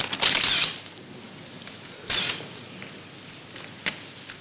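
Press photographers' camera shutters clicking and film winding in short, sharp bursts: a quick cluster in the first second, another about two seconds in, and a fainter one near the end, over a low hiss.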